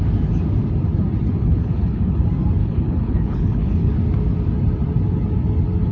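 Jet airliner cabin noise: a steady low rumble of engines and airflow, with a faint steady hum above it and a few small clicks.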